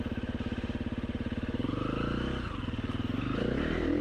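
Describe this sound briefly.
Dirt bike engine running as the bike is ridden off-road, its revs rising and falling.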